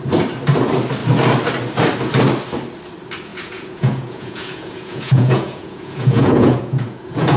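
Irregular clunks and knocks of items being moved about in an open fridge, with the loudest knocks in the second half.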